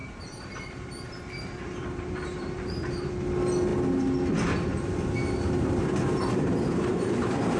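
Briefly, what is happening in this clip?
Sawmill log conveyors running: a chain-driven log trough carrying logs on steel plate, a steady mechanical clatter with a thin high whine.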